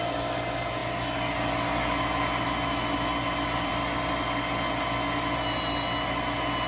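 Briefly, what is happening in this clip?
Stock 6-inch squirrel-cage exhaust blower for a laser cutter, run without its box, going flat out: a loud, steady drone of rushing air with a motor hum and several fixed whining tones.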